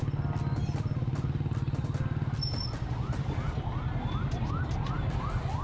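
A motor vehicle's engine running close by with a fast, even throb. From about halfway a siren-like rising yelp repeats about three times a second.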